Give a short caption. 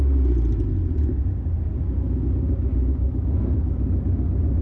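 Honda Civic's B-series four-cylinder engine running.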